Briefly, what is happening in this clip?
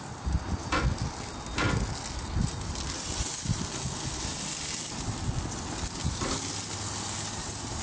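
Beef short ribs sizzling steadily on the hot grates of a gas barbecue grill.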